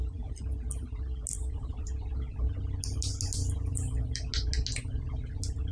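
Small sharp clicks and taps of fingers and fingernails handling a Samsung Galaxy A50 smartphone as it is turned over in the hands. There are a few single clicks, then a quick run of clicks about halfway through.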